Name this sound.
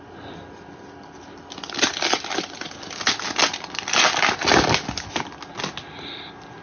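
card pack wrapper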